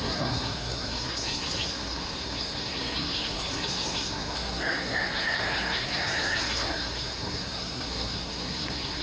埔里鎮桃米里, Nantou County - Early morning
Bird calls, Crowing sounds
Zoom H2n MS+XY